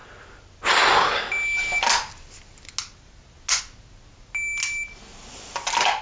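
A shot timer beeps once to start a three-second par time, then a pistol's dry-fire click is heard as the trigger is pulled on an empty gun; this sharp click is the loudest sound, about two seconds after the beep. The timer beeps again about three seconds after the first beep, marking the end of the par time, with rustling of clothing and holster around it.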